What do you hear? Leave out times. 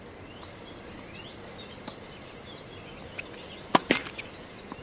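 Tennis balls bouncing on a hard court and being hit by a racket.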